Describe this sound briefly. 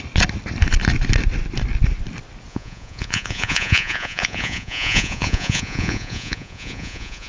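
Close handling noise as a caught fish is taken out of a landing net by hand.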